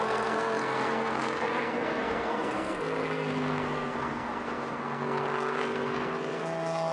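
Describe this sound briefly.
Several endurance race cars, both prototypes and GT cars, running past on track. Their engines overlap, each rising and dropping in pitch in steps through gear changes.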